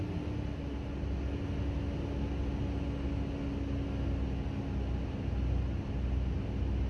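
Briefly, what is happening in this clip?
Volvo B7TL double-decker bus's six-cylinder diesel engine heard from the upper deck while driving: a steady engine drone with a faint high whine.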